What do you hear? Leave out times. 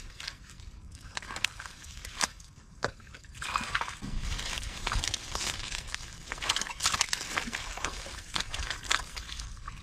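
Hands groping and pulling through wet mud, shallow water and water hyacinth, with irregular sloshing and squelching and many short sharp splashes and clicks.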